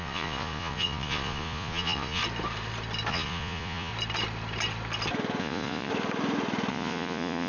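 A mini digger's engine running steadily, with scattered metal clinks and knocks as it works. About four and a half seconds in this gives way to a louder small engine with a rapid pulsing beat: a motorised power barrow carrying shingle.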